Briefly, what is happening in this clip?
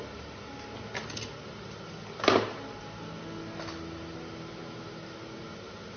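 Cutlery and a plastic cutlery tray in a kitchen drawer clinking and knocking as things are taken out. There are three sharp clinks.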